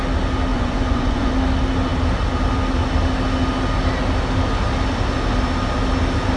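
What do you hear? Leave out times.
Siemens ES64U2 Taurus electric locomotive (ÖBB class 1116) slowly drawing a freight train in: a steady electric hum over a low rumble.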